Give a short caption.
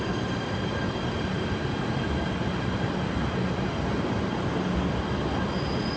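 PATH PA-5 subway train pulling out and running past on an underground platform. A steady, even running noise carries a low hum and several thin high-pitched tones held steady above it.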